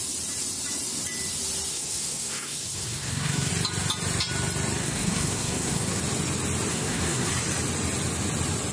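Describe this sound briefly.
Chopped onions and tomatoes sizzling on a large hot iron griddle (tawa), a steady hiss, with a few sharp clicks of a metal spatula.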